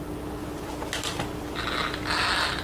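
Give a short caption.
Gear train and differentials of a Xinlehong Q903 RC car being run in short goes.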